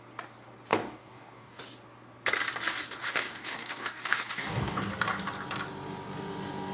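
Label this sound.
plastic packaging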